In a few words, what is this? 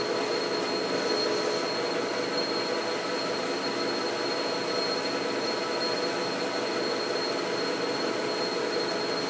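metal lathe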